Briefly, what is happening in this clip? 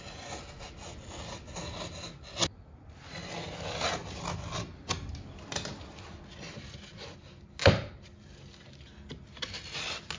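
Utility knife scoring the paper face of plasterboard in long rasping strokes, broken by several sharp knocks and cracks as the board is handled and snapped along the score line.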